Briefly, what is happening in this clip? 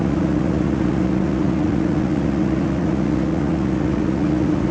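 A loud, steady low hum with two pitches, holding unchanged in level and pitch throughout.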